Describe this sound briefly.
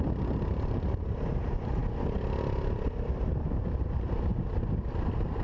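Racing kart engine heard from on board at speed, its pitch rising and falling with the throttle through the turns, over a steady low rumble.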